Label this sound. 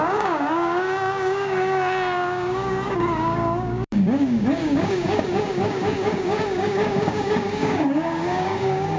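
race car engine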